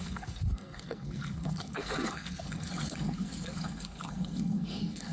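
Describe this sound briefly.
Carp splashing in a landing net at the water's edge, with scattered splashes and trickling water.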